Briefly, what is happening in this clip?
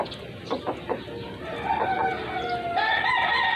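Rooster crowing.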